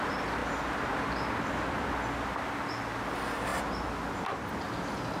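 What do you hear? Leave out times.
Steady background hiss with a faint low hum and a few faint bird chirps.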